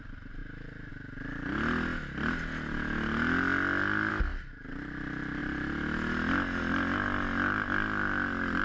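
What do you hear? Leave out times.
Bombardier DS650 quad's single-cylinder four-stroke engine under way on sand, revving up and falling back again and again as the throttle is worked, with brief drops between pulls.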